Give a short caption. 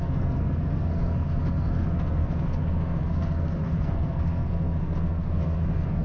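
Volvo FH540 truck cruising on the highway: a steady low drone from its 13-litre six-cylinder diesel, mixed with tyre and road noise, holding an even speed.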